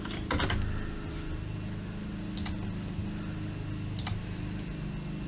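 A few separate computer keyboard keystrokes, sharp taps spaced a second or more apart, over a faint low steady hum.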